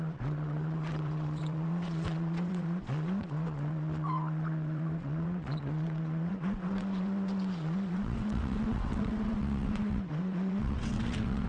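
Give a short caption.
Loader engine running under work, its pitch stepping up and down as the throttle and load change.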